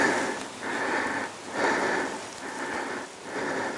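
A person breathing hard close to the microphone: quick, even breaths, a little over one a second. A sharp click comes near the end.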